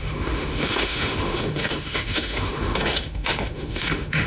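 Australian polymer banknotes being handled and tucked into a plastic binder envelope and a cash organiser: faint rustling, with a few short crisp clicks in the second half.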